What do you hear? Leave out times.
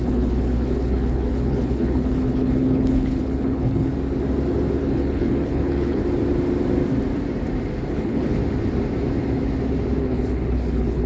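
Road vehicle under way: a steady low rumble of engine and road noise, with an engine note that drifts slightly up and down.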